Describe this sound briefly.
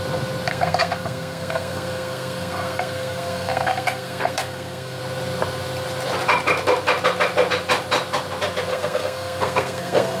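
Hand work fitting screws and a pivoting latch onto a wooden box.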